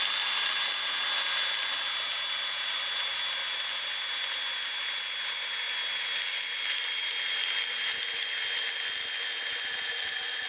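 Cordless drill driving a homebrew roller grain mill, crushing malt: a steady high motor whine over the rushing rattle of grain going through the rollers, the pitch rising slightly near the end as the hopper runs nearly empty.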